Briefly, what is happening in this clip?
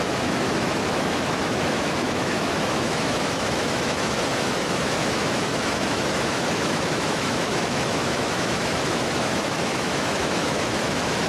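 Mountain river (the Großarler Ache) rushing and falling through a narrow rock gorge: a steady, dense rush of water.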